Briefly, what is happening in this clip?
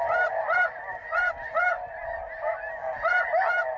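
Dense chorus of snow geese calling, many overlapping honks repeating without a break.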